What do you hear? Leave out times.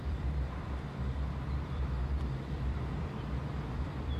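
Steady outdoor background rumble, heavy in the low end, of the kind left by traffic noise or wind.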